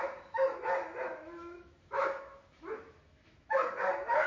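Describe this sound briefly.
Doberman barking repeatedly, about fifteen barks in quick bursts with short pauses between them.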